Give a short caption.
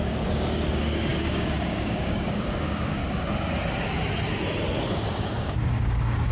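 Road traffic passing close by, cars going past one after another.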